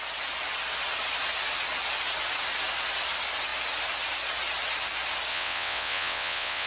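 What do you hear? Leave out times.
Recorded rain on the performance soundtrack.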